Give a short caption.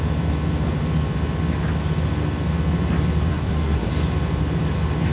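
A steady low rumble with no speech over it, even in level throughout.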